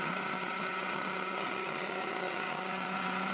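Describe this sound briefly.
HPI Trophy Truggy 4.6's small two-stroke nitro engine running steadily at a constant speed, the high buzzing note never changing. The engine is brand new and being run in.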